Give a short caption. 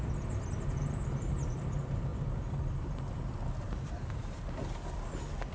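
Steady low rumble of a car's engine and tyres as it drives slowly along a road, heard from inside the car.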